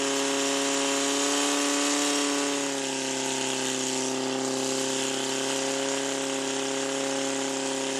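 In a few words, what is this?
fire pump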